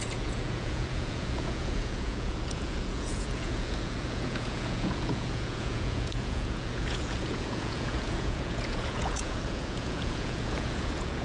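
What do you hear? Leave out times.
Steady rumbling wind and water noise on an open-air microphone, with a constant low hum underneath and a few faint clicks.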